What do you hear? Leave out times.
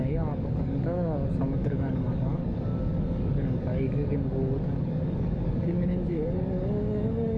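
Steady drone of a jet airliner cabin on descent, engine and airflow noise heard from a window seat over the wing, with voices in the cabin rising and falling over it.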